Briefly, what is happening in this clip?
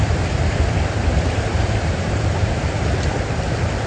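River current flowing and lapping close to the water surface.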